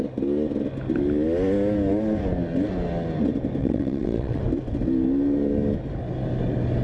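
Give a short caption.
Enduro dirt bike engine revving hard and falling back again and again as the rider works the throttle and shifts, with short steadier stretches where the revs are held. Clattering and scraping from the bike over rough ground can be heard with it.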